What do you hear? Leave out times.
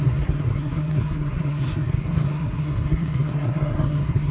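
Steady low rumble of an idling car heard from inside its cabin, with faint short high tones coming and going over it.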